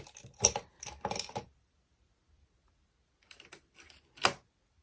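Light clicks and taps of makeup brushes and products being handled and set down on a table. They come in a few quick clusters, with the loudest single click about four seconds in.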